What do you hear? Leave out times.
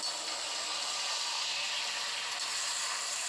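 Sliced raw potatoes sizzling steadily in hot oil on a tawa, with a couple of light clicks from the slotted spatula stirring them.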